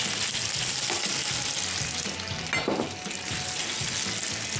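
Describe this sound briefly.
Corn-flour-coated prawns shallow-frying in hot oil in a pan, sizzling steadily.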